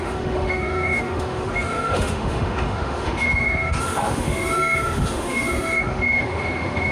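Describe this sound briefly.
Equipment warning alarms beeping.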